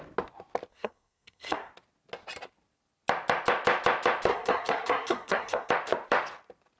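Thin Chinese cleaver chopping an onion on a plastic cutting board: a few separate cuts, then from about three seconds in a fast steady run of knife strikes, about six a second, with a short pause near the end.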